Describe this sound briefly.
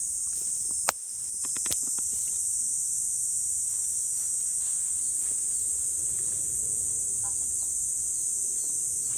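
Steady high-pitched drone of a summer insect chorus over an open golf course.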